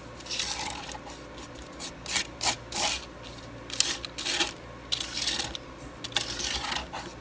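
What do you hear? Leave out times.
Palette knife scraping, smearing and folding thick oil paint on a palette: short, irregular strokes in quick clusters with brief pauses between them.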